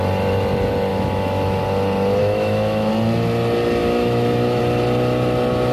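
Outboard motor of a small fishing boat running under way. The engine speed rises about two seconds in, then holds steady.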